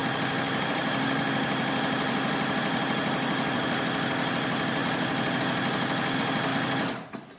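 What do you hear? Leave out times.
Juki HZL-UX8 computerized sewing machine stitching a buttonhole at a steady speed, its motor humming under quick, even needle strokes.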